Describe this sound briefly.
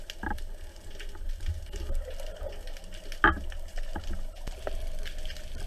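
Underwater sound picked up through a camera housing mounted on a speargun.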